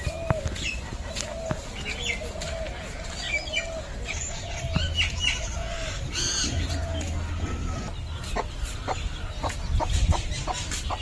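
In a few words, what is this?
chicken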